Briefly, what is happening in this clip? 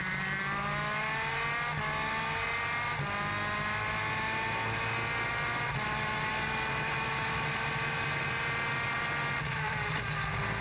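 250cc two-stroke superkart engine at full racing effort, heard onboard.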